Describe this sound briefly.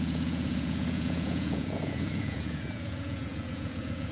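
Harley-Davidson Breakout 117's Milwaukee-Eight 117 V-twin running through Vance & Hines Eliminator 300 slip-on mufflers under way. Its note climbs in pitch as it pulls through the gears, with several short dips where the rider shifts or rolls off the throttle.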